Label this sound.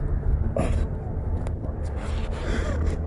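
breathing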